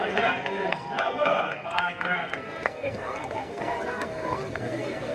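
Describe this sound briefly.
Spectators at a high school football game talking and shouting.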